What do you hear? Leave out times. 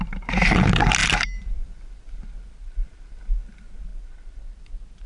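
Mountain bike rolling down a rocky dirt trail: tyres crunching over loose rock and the bike rattling.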